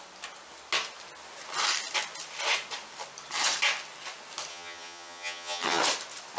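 A few sharp knocks and scuffs from a dog's soccer-ball game, the loudest a little over five and a half seconds in.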